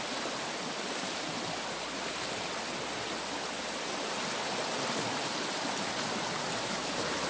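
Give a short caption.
River water rushing over shallow rapids, a steady, even flow.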